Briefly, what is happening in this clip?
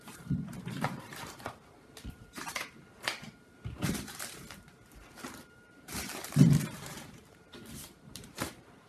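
Phone packaging handled on a tabletop: a cardboard box and clear plastic wrapping picked up, moved and set down, giving scattered light knocks and crinkles.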